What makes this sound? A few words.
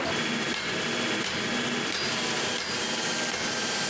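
forging hammer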